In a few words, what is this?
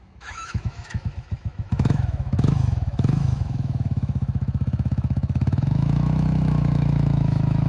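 motorcycle engine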